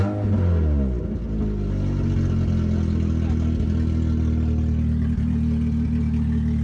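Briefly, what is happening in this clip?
Mitsubishi Eclipse's 2.0-litre DOHC 16-valve four-cylinder (420A) idling just after starting, breathing through a freshly fitted cold-air intake with a cone filter.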